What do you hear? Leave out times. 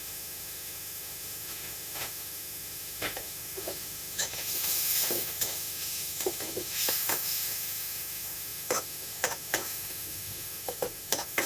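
Chicken pieces sizzling in hot oil in a wok, with a ladle repeatedly knocking and scraping against the wok as they are stirred. The sizzle swells louder now and then as the pieces are turned.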